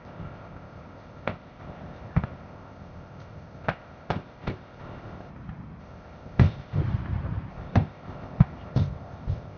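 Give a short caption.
Aerial firework shells bursting, about a dozen sharp booms at irregular intervals, some in quick succession, over a steady low background rumble.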